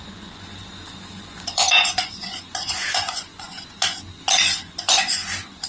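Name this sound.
spoon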